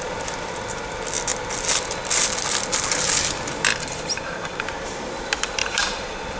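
Light crackling hiss with scattered small ticks from a CO2 laser marking a blue plastic box. About five and a half seconds in there is a single sharp plastic click as the box is lifted off the machine's fixture.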